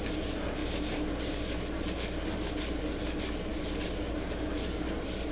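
Baseball trading cards being flipped through by hand, each card sliding off the stack across the next, with a soft papery swish a few times a second, over a steady low hum.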